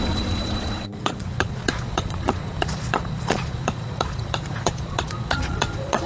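Flowing stream water, then a hatchet chopping along a weathered wooden plank in quick, even strokes, about three knocks a second, as the plank is hewn into a cutting board.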